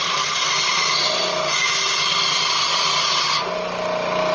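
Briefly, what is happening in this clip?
Delta bandsaw running with a steady motor hum.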